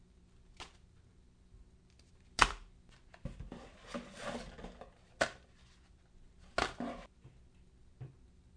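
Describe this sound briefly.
A series of separate knocks and clicks as hard items (a radio transmitter, plastic epoxy bottles, small servo boxes) are set down one at a time on a cutting mat.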